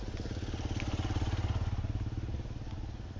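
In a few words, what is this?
motorcycle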